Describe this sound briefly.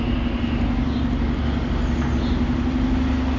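A steady low mechanical hum held at one pitch, over an even outdoor background, with short faint high chirps now and then.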